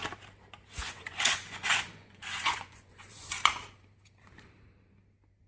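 Plastic zip bags crinkling and plastic holster parts clicking as they are handled on a table, in a run of crackly bursts that dies away about four and a half seconds in.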